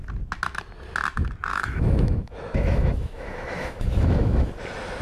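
Irregular knocks, clicks and scrapes of gear being handled and moved about, with the echo of a small room; no engine is running.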